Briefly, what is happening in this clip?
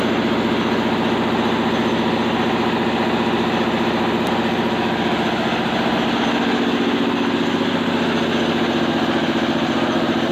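An engine running steadily, its drone shifting slightly in pitch a couple of times.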